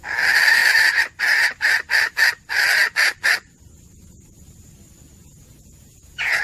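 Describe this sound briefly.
Red junglefowl hen cackling.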